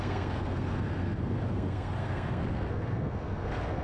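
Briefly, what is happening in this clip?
Highway traffic, with heavy trucks and cars going by in a steady rush of tyre and engine noise over a low rumble.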